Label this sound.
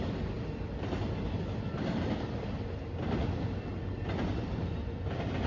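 freight train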